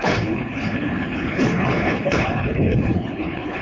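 Passenger train running along a station platform, heard from a coach: a steady rumble with a faint high whine and several sharp wheel clacks over the rail joints at uneven intervals.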